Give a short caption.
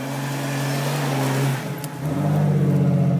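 Lifted Jeep Cherokee XJ driving up a snowy track under power.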